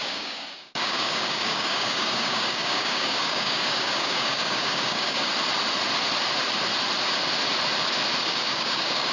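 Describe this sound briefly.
Waterfall pouring down rock ledges into a pool, a steady rush of falling water.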